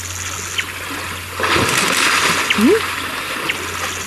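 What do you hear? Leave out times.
African elephants splashing in a waterhole.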